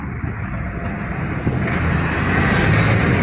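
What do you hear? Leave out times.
A car running along a wet road, heard from inside the cabin.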